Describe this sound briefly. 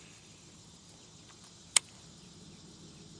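Insects chirring at the lake edge.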